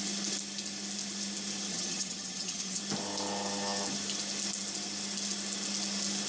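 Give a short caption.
Haier top-load washing machine spinning a load of towels while spray-rinsing: a steady hiss of water jetting onto the spinning tub over a constant low hum.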